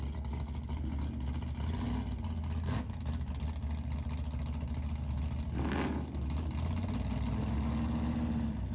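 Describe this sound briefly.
A car engine running with a steady low drone.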